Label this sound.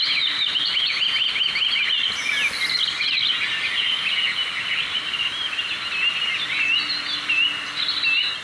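birds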